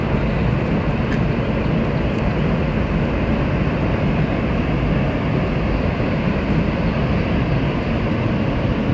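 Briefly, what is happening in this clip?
Water pouring through the open spillway gates of the Sardar Sarovar Dam: a loud, steady rushing of falling water as floodwater is released.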